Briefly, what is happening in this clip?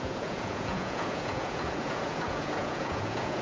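Rushing water pouring down a penstock onto a water turbine, a steady rush that starts suddenly and grows a little louder.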